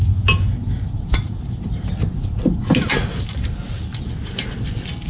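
Metal clinks and knocks of a brake caliper being slid back over new pads onto its mounting bracket, with the caliper bolts handled. There are a few separate sharp clicks over a low steady hum, the loudest cluster about two and a half seconds in.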